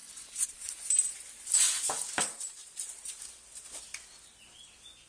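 Two dogs scuffling, a golden retriever puppy and a larger dog: a run of sharp knocks and scrapes, loudest about two seconds in. A thin, wavering high whine follows about four seconds in.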